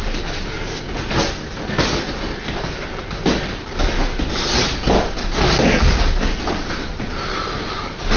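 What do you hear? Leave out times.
Boxing gloves landing punches during sparring: irregular sharp impacts, a few much louder than the rest.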